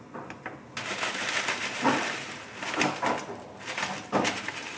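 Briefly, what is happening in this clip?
A metal spoon scraping and lightly tapping as yogurt goes into a glass dessert cup.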